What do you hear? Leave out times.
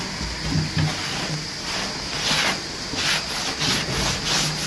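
Paint sponge rubbed over the painted wooden top of a nightstand in repeated short strokes, working the leftover gold paint into the white base coat for an antiqued finish, with a couple of light knocks.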